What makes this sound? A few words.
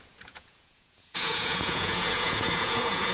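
car radio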